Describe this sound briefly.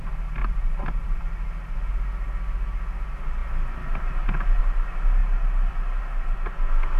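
Jeep engine running low and steady as it crawls over rough off-road ground, with scattered creaks and knocks from the body and suspension.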